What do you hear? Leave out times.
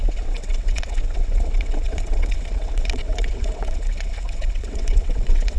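Underwater ambience heard through a diving camera: a steady low rumble of water movement with scattered sharp clicks and crackles.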